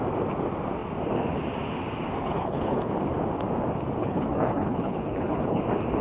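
Wind rumbling on the microphone over steady road traffic noise, with faint, irregular ticks from about halfway through.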